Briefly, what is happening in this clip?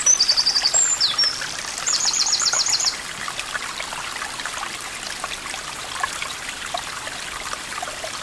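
Babbling stream running steadily.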